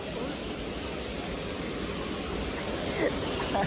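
Steady rushing of a nearby waterfall, with faint voices briefly near the end.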